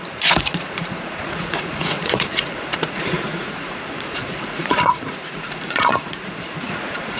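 Hatchet splitting wood into kindling: four sharp cracks of the blade striking and splitting the wood, at about half a second, two, four and a half and five and a half seconds in, with lighter knocks of wood between.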